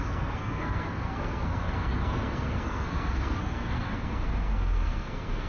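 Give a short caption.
Village street ambience.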